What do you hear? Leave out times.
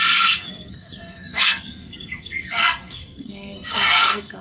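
Milk squirting into a pail as a cow is hand-milked with one hand.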